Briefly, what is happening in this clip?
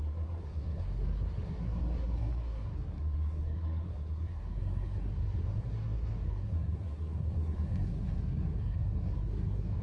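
Scania N230UD double-decker bus engine running under way, a heavy low rumble whose note rises and falls with the driving.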